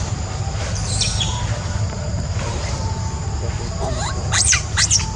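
Young macaque squealing: short, high-pitched squeaks that sweep up and down, a faint one about half a second in and two louder ones close together near the end.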